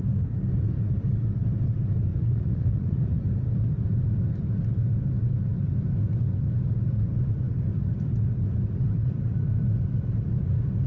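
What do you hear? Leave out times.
Cabin noise of a Boeing 737-800 taxiing, heard from a window seat over the wing: a steady low rumble from the CFM56-7B engines at low thrust and the airframe rolling on the taxiway.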